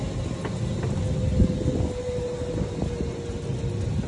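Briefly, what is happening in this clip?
Open-sided resort shuttle cart riding along a paved path: a steady low rumble of tyres and wind, with a motor whine that sinks slightly in pitch.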